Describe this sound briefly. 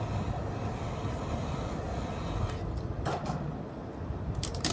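Steady faint background hiss.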